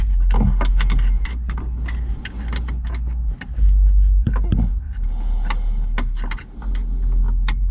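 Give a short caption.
Irregular metallic clicks and clinks of hand tools and car parts being handled, over a low steady rumble.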